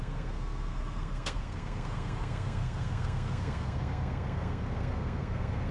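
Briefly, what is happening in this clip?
The 2004 Mack CL733 truck's diesel engine idling steadily, heard from inside the cab.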